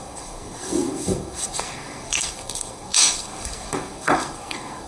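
A few short plastic clicks and taps of Prismacolor art markers being handled, as one marker is put down and another is picked from a row of markers, with one sharp click about three seconds in.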